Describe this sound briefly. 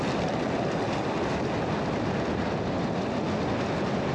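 Strong wind rushing and buffeting the microphone: a loud, steady roar of noise with no let-up.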